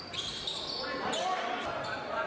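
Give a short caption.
Live basketball game sound in a gym: a ball being dribbled on a hardwood court, sneakers giving short squeaks, and players' and spectators' voices in the echoing hall.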